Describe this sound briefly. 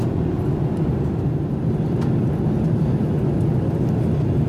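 Steady cabin noise of a Boeing 787-8 airliner in flight, a low, even rush.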